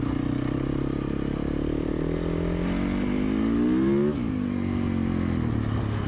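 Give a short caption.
2020 Yamaha YZ450FX 450 cc four-stroke single-cylinder dirt bike engine being ridden on a trail, its revs rising and falling over and over with the throttle and gear changes.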